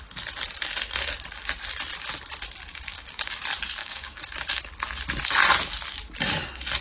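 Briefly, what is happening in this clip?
Foil packet wrapper crinkling and tearing as it is pulled open by hand.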